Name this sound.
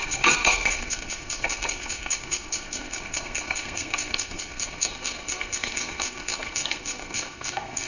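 ratchet wrench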